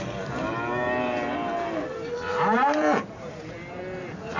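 A young bovine held for hoof trimming moos twice. The first call lasts about three seconds, its pitch rising and then falling, and the second begins near the end.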